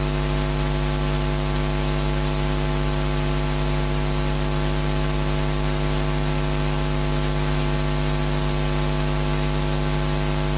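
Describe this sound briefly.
Steady electrical mains hum with an even hiss behind it, unchanging throughout: the noise of the sound system with nobody at the microphones.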